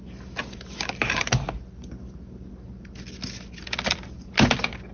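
Handling noise of a wireless lavalier microphone kit's cables and small plastic units being moved on a table: scattered light taps and rustles, then one sharp knock about four and a half seconds in, the loudest sound.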